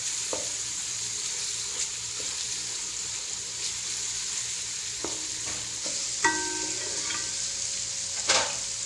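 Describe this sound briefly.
Chopped vegetables sizzling steadily in hot oil in a pot, stirred with a wooden spoon that knocks against the pot now and then, with a few sharper knocks.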